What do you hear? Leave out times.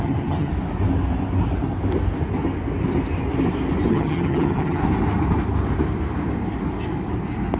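Heritage passenger carriages rolling past at speed, their wheels rumbling and rattling on the rails.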